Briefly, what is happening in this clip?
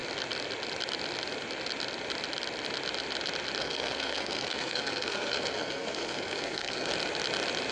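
Buell 1125R motorcycle's liquid-cooled V-twin engine running steadily at cruising speed, mixed with wind and road noise.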